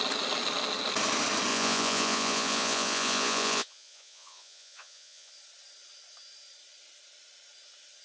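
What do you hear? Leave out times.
Frozen berries knocking and clattering as they are tipped into a plastic blender jar, with rustling of the bag.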